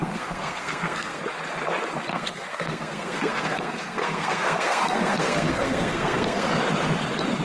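River water splashing and sloshing around wading elephants, a steady wash with many small splashes that grows louder about five seconds in.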